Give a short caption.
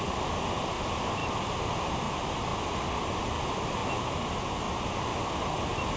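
Waterfall in spate after heavy rain: a dense, steady rush of heavy, muddy water pouring over rock into a churning plunge pool.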